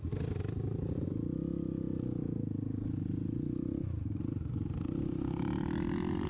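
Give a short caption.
Motorcycle engine running under way, its pitch rising and falling with the throttle.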